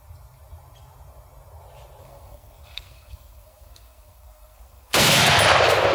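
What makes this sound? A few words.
rifle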